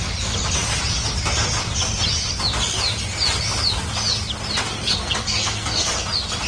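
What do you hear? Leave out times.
Many small birds chirping continuously in a dense chorus of short, quick calls, over a steady low hum.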